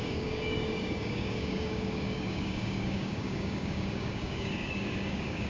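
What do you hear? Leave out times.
Steady mechanical drone with a low hum.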